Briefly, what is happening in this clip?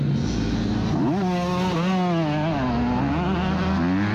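Motocross bike engine running hard, its pitch sweeping up and falling back repeatedly as the throttle opens and closes.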